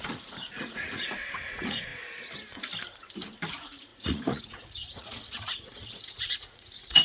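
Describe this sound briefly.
Washing up by hand: water pouring and dripping, with scattered clinks and knocks of dishes and plastic jugs being handled. Occasional animal calls.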